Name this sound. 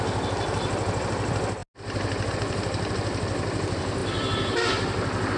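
vehicle engine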